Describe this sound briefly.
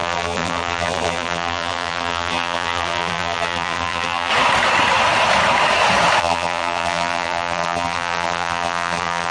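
00 gauge model trains running on the layout's track.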